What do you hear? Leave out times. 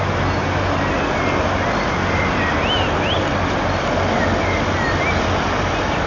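Outdoor ambience with birds chirping in short rising calls.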